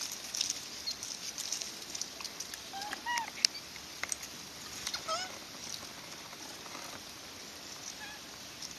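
Japanese macaque giving short coo calls, each rising and falling in pitch: two clearer ones about three and five seconds in, a fainter one later, among scattered light clicks.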